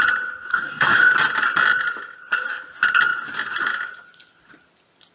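Cat toys jingling and rattling in several quick bursts as kittens bat at them, stopping about four and a half seconds in.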